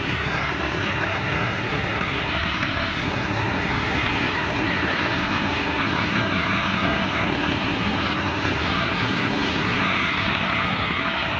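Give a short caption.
New Holland 480 tractor's three-cylinder diesel engine running steadily under load, powering a wheat thresher through its PTO shaft, together with the thresher's drum and fan running as one dense, unbroken mechanical noise.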